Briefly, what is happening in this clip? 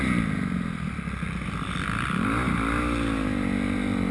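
Dirt bike engine revving up and dropping back over and over as the throttle is opened and closed through the turns, with wind rushing over a helmet-mounted microphone.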